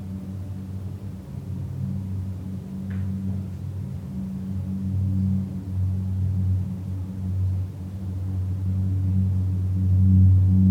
wülfrath, hammerstein, im zeittunnel
frühjahr 07 morgens - windresonanzen und schritte im "zeittunel" - hier ohne exponate
Spring 2007 in the early morning. Resonances affected by the wind and silent steps in the empty "zeittunnel" exhibition tunnel.
project: :resonanzen - neandereland soundmap nrw - sound in public spaces - in & outdoor nearfield recordings
24 June 2008, 22:49